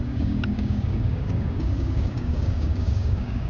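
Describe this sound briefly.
Steady low rumble of street traffic.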